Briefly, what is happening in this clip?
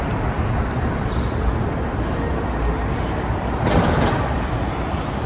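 City street traffic ambience: a steady rumble of passing vehicles, with a few louder passes.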